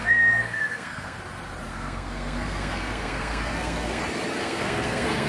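Steady road and engine noise of motorway traffic, heard from a vehicle moving slowly past the crash scene. About half a second in, a high thin tone starts and slowly slides down in pitch over a couple of seconds.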